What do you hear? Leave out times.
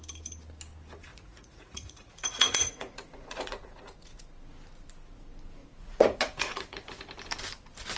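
Steel tools and clamp parts clinking on a milling machine's cast-iron table and rotary table as a clamp is undone and an adjustable spanner is set down.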